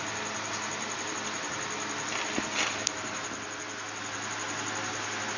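Steady background hiss with a low hum and a faint, fast, high-pitched pulsing throughout; a few faint clicks about two and a half seconds in.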